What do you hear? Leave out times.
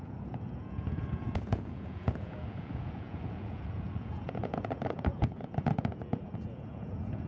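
Fireworks display going off: a continuous run of bangs from the shells.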